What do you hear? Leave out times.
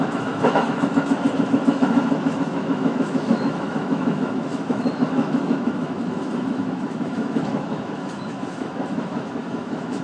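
Cab-area interior sound of a JR Sanin Line electric train running along the track, a steady rumble of wheels and running gear.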